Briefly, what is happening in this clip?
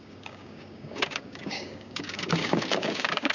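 Plastic duck decoys and blind gear being handled in a boat: an irregular string of knocks, clacks and scrapes, with rustling in between.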